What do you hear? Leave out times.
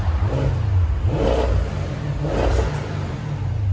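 A car engine running through its exhaust tips.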